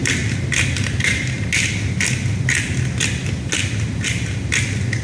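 Black pepper being ground from a hand pepper mill over a raw chicken: an even run of short crunchy grinding bursts, about two a second.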